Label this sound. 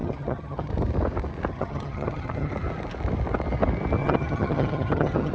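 wind noise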